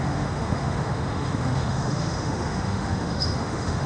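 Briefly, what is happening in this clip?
Garden ambience: small birds chirping in short, scattered calls over steady low background noise.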